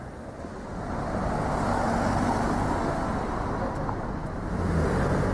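Street traffic noise from passing vehicles, growing louder about half a second in, with a vehicle's low engine hum coming up near the end.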